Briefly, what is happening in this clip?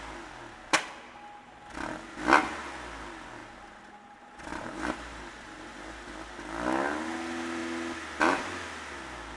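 Honda Civic EJ1's engine heard at the exhaust tailpipe, idling and blipped about a dozen times with quick throttle revs that rise and fall back to idle.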